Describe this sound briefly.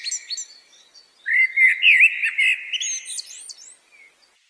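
Common blackbird singing.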